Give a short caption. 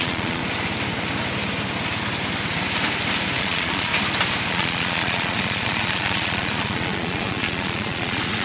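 Hasatsan H 130 hazelnut harvester running steadily under its own engine while collecting in-shell hazelnuts into a burlap sack.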